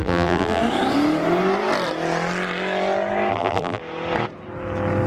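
Car accelerating hard off a drag-strip launch, its engine pitch climbing through the gears. There is a gear change about two seconds in and another just after four seconds.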